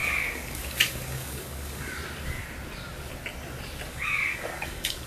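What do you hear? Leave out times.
Eating by hand from a stainless steel plate: fingers mixing rice against the metal.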